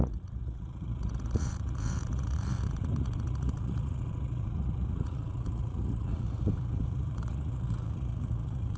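Boat motor running steadily at trolling speed, with a brief rasping sound about one and a half seconds in.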